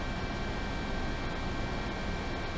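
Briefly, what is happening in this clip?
Steady aircraft engine noise: an even rushing sound with a few thin, steady high whining tones.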